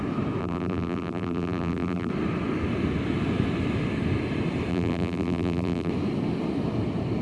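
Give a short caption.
Rough surf breaking and washing onto the beach, with wind buffeting the microphone. It is a steady rushing rumble.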